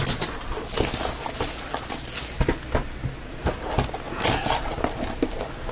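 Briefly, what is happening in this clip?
Hands unwrapping and opening a sealed cardboard trading-card box: plastic wrap crinkling and tearing, with scattered light knocks and rustles of the cardboard.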